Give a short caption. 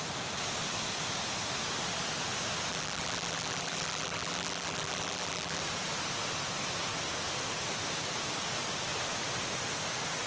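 Steady, even rushing noise that does not change, with no distinct sounds in it.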